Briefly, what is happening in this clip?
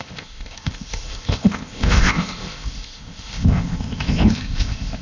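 Dry brush and dead leaves crackling and rustling as someone pushes through undergrowth, with scattered sharp snaps and irregular low rumbling bumps of handling noise on a body-worn camera's microphone.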